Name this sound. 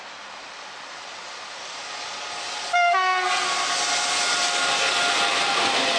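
train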